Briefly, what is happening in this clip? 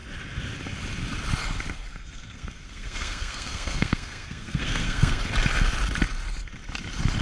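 Skis scraping and carving over packed snow through a run of turns.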